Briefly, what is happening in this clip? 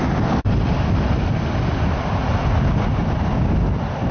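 Car engines running at low speed, mixed with wind buffeting the microphone.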